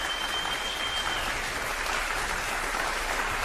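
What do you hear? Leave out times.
Audience applauding in a theatre.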